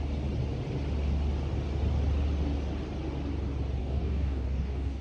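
Steady low rumble with general outdoor background noise.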